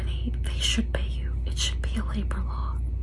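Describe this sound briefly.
A woman whispering, talking on in a breathy, unvoiced hush, over a steady low hum.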